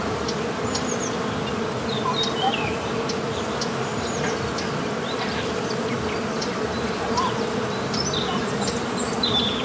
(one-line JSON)
{"title": "Gut Adolfshof, Hämelerwald - Bienen auf der Streuobstwiese", "date": "2022-04-17 15:41:00", "description": "Viele Bäume der Streuobstwiese stehen in Blüte und empfangen Bienen in Scharen.\nSony-D100, UsiPro in den Ästen", "latitude": "52.33", "longitude": "10.12", "altitude": "75", "timezone": "Europe/Berlin"}